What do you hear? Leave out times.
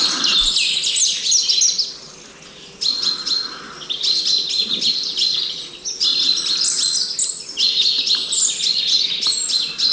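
Songbirds singing in the open, phrase after phrase with short pauses between them, several songs overlapping.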